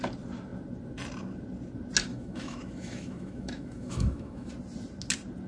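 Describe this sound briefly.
Brush tip of a Tombow Dual Brush Pen stroking across paper as a word is lettered: faint, short scratchy strokes over a low steady hum.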